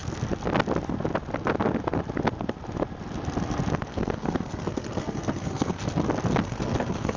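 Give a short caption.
Aprilia Pegaso 650 Strada's single-cylinder engine running while riding, with heavy wind buffeting on the microphone.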